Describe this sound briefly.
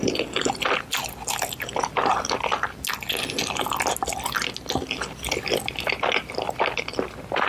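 Close-miked chewing of a mouthful of saucy instant noodles: irregular wet smacks and clicks of the mouth.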